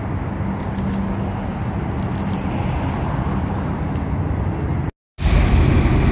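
Outdoor ambience with a steady low rumble of road traffic. It drops out completely for a moment near the end and comes back as louder street traffic.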